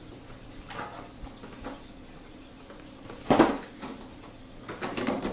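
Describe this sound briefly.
Sheltie puppies romping in a wire exercise pen on a tile floor: irregular clicks, knocks and light metallic rattles.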